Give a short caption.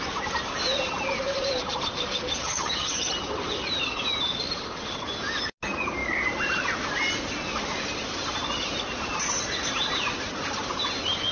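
Several small songbirds chirping and calling.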